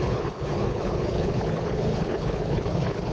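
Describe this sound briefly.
Chevrolet Corvette C6 Z06's 7.0-litre LS7 V8 running hard at high revs under track driving, heard from inside the cabin with wind and road noise, a steady loud drone.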